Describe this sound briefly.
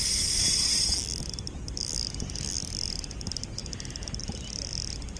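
Spinning reel's drag buzzing in bursts as a hooked Australian salmon pulls line.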